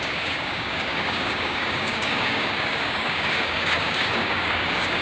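Steady rain falling on the roof of a box truck, heard from inside the cargo box.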